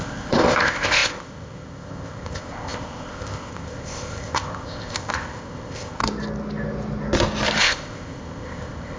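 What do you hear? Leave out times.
Kitchen handling sounds: scattered knocks and clicks of dishes and utensils being set down and moved, over a steady low hum.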